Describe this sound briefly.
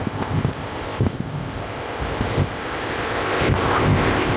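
Wind buffeting the microphone in uneven low gusts, over a steady rushing hiss.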